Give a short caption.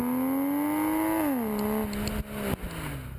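Ford Fusion Sport's 3.5L Cyclone V6 through Magnaflow mufflers with the resonator deleted, revved in park.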